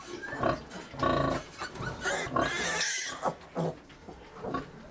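Newborn piglets squealing: a string of short high squeals, with one loud, long squeal for about two seconds in the middle.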